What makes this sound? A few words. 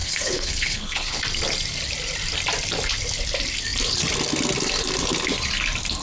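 running water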